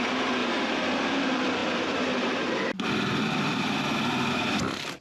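Cordless wet/dry shop vacuum running steadily, switched off about four and a half seconds in.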